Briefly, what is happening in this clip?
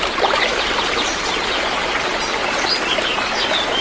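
Running stream ambience, a steady rush of flowing water, with bird chirps and short rapid trills at intervals.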